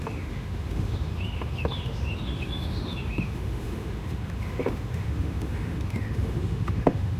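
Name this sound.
height adjustment lever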